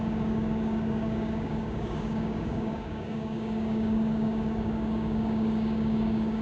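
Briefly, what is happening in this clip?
Steady machinery hum with a strong, constant low tone and a rumble beneath, typical of a large ship's onboard engines and ventilation heard from the deck. It swells and dips slightly but never changes pitch.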